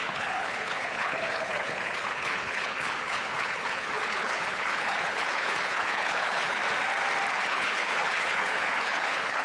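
Audience applauding steadily, a little louder from about halfway through.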